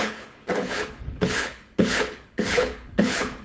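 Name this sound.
wood rubbing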